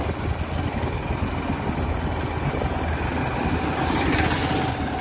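Motorcycle engine running steadily while riding along a road, a low drone under road and wind noise, with a brief swell of rushing noise about four seconds in.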